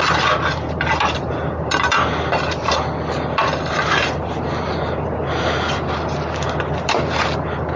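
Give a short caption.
A steel pry bar jabbing and scraping packed mud off a steel skid.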